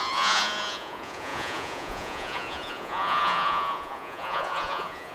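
Canada geese honking on the water: a few calls, one held for about a second midway.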